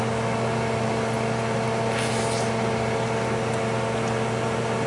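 Steady machine hum with a low drone and evenly spaced overtones, from a running kitchen appliance motor or fan, with a brief soft rustle about two seconds in.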